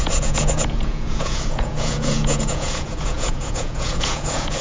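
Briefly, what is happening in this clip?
Graphite pencil scratching and rubbing on drawing paper in many quick, irregular short strokes, close to the microphone, over a steady low hum.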